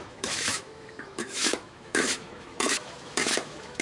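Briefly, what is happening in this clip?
Wooden-handled spatulas scraping and clattering against a large stainless steel bowl as cooked rice is tossed and mixed.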